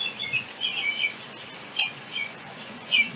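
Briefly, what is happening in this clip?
Eastern bluebird chirping.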